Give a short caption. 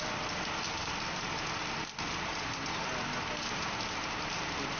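Rib eye steak frying in hot oil in a nonstick pan.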